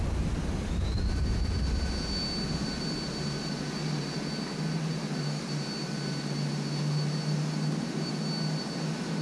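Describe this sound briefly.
An aircraft passing over.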